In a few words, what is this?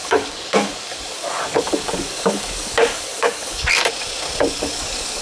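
hand saw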